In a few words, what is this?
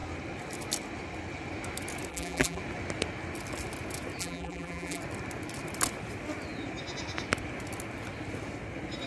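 fishing net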